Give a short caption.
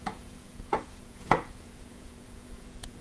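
Scattered light knocks and taps as a cat's paws and claws strike and scrape the rungs of a wooden chair while it swats at a hand.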